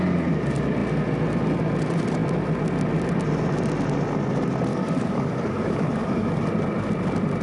Riding home from work on Vespa